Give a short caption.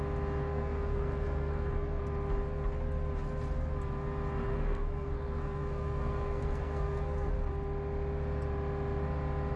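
Hitachi Zaxis 48U mini excavator's diesel engine running steadily under working load, heard from the operator's seat, with a constant hum of held tones, as the boom and bucket dig and swing.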